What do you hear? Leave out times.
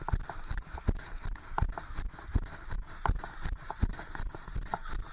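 A runner's footfalls on wet, slushy pavement, picked up through a chest-strapped camera.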